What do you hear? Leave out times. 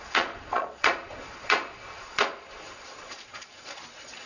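Hammer blows on wood as a length of timber is hammered onto a wooden post. Sharp knocks come in bursts of four or five.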